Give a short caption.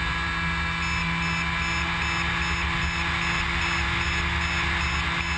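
Electric motor and propeller of an EPP foam FPV model plane in flight, heard from on board: a steady whine with several fixed tones.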